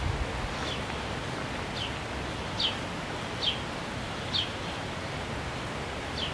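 A bird repeating a short, high, downward-sliding call about six times at irregular intervals of roughly a second, over a steady outdoor hiss of wind through leaves.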